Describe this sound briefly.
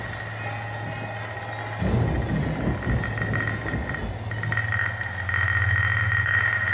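Experimental electroacoustic sound art: a steady high tone over a low drone.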